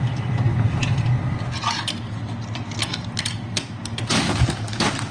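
Metal ash tool scraping and clinking inside the ash door of a small ceramic kamado grill, raking ash out into the ash pan: irregular scrapes and knocks, with a longer, louder scrape about three-quarters of the way in. A steady low hum runs underneath.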